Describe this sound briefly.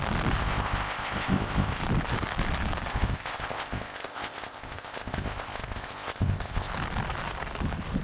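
Heavy rain falling steadily, a dense hiss.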